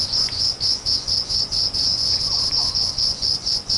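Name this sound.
insect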